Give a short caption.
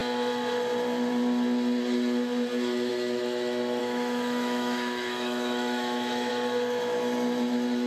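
CNC gantry mill high-speed milling 6061 aluminum with a 1/2-inch two-flute carbide end mill at 8000 RPM.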